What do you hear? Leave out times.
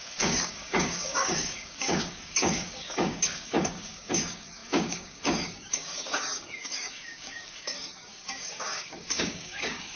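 A metal spatula stirring and scraping food in a wok over a fire, in quick regular strokes, while the food sizzles in hot oil.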